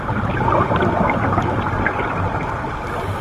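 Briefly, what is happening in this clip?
Underwater scuba-dive ambience.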